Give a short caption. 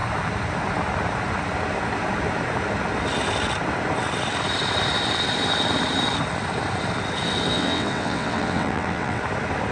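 Metal lathe turning a piston, with the tool cutting the spinning metal and a steady machining noise.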